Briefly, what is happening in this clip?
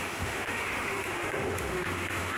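A vintage motorcycle engine running as the bike circles the wooden Wall of Death drum, with a low pulsing rumble, under crowd voices.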